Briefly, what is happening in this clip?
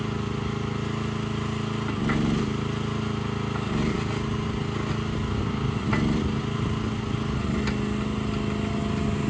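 Briggs & Stratton 420cc single-cylinder gas engine of a mini excavator running steadily, its note wavering briefly several times as the boom, arm and bucket are worked.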